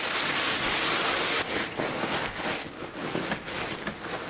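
A thin plastic nylofume liner bag crinkling loudly as it is shaken open into a backpack, for about a second and a half. Then softer, uneven rustling as a down quilt and the pack's fabric are stuffed in.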